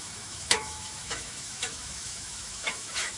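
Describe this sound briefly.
Metal spatula clinking and scraping on a flat-top griddle as crab cakes are lifted and turned, with a steady frying sizzle underneath. About half a dozen sharp clinks.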